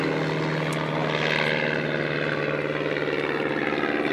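Pitts Special S-1S aerobatic biplane's engine and propeller running, heard from a camera on the aircraft, its note swelling about one and a half seconds in and then easing a little.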